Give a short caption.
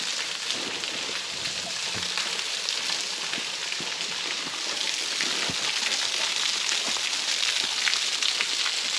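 Low-flow waterfall splashing, a steady hiss, with scattered light taps and crackles over it.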